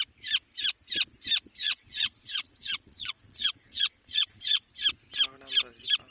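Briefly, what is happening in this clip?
A francolin (teetar) chick held in the hand calls again and again.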